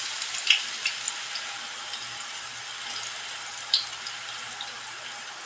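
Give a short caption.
Chopped garlic frying in hot cooking oil.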